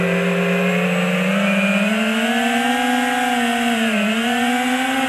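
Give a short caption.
Brushless motors and propellers of an FPV quadcopter, heard from its onboard camera: a steady whine that rises and falls in pitch with the throttle.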